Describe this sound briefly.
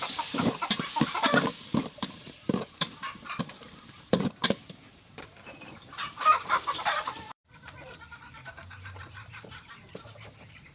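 Pork sizzling in an aluminium pot.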